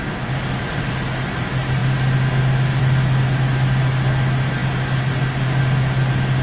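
Steady low hum under an even hiss, with a few faint thin whining tones above it and no separate events.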